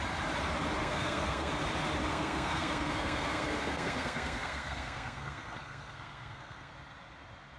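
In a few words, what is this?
electric train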